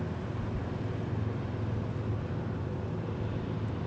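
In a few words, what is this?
ship engine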